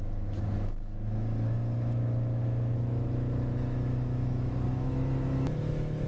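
Motorboat engine speeding up after running slowly: its note rises about half a second in, then holds steady at cruising speed. It is heard from inside the small pilothouse cabin. Near the end there is a single click and a slight shift in the engine note.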